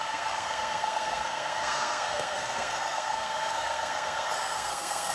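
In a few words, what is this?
RC model motor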